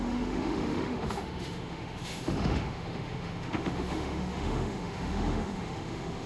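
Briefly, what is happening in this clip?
Mack MR garbage truck's diesel engine running at idle, with a couple of short revs early on.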